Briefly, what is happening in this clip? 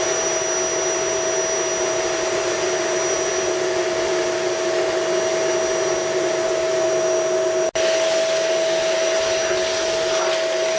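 Dirt Devil canister vacuum cleaner running: a steady motor drone with a high whine over the rush of air.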